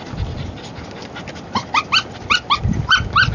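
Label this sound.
dog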